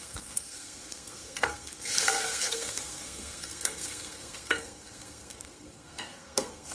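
Hot oil tempering of fried onion and ginger-garlic sizzling as it is poured from a small pan into a pot of chicken soup, with a stronger burst of sizzle about two seconds in. A metal spoon scraping the pan and a ladle stirring the soup give a few sharp clinks.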